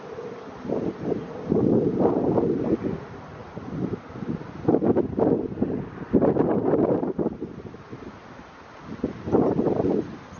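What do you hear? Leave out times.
Wind buffeting the microphone in irregular gusts, rising and falling throughout.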